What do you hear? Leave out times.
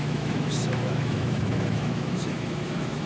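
Steady low hum of running coin-op laundry machines.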